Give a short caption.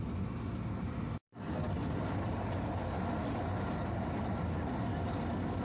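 Running noise of a light-rail train heard from inside the car, steady, broken by two abrupt edit cuts.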